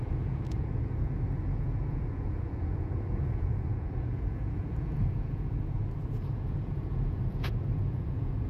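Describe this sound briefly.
Steady low rumble of a car on the move, engine and road noise, with two faint clicks.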